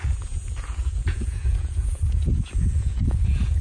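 Wind buffeting the microphone in an uneven low rumble that starts abruptly, with footsteps on a dirt road.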